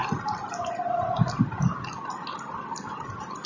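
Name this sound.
dog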